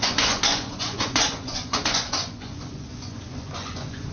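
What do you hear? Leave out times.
Restaurant kitchen clatter: metal pans and utensils knocking and scraping in quick irregular clicks over the steady hum of the extractor hood.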